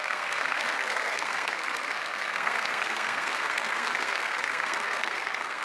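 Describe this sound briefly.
Audience in a concert hall applauding steadily.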